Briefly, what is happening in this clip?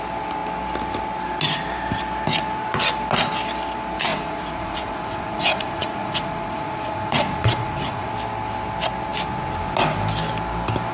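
Metal fork clinking and scraping against a ceramic plate while mixing beaten egg into flour for a breading mix: irregular sharp taps, with a soft rub of the fork through the flour between them.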